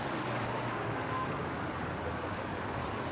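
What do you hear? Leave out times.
Road traffic noise: a steady rush of passing vehicles, with engine sounds rising and falling now and then.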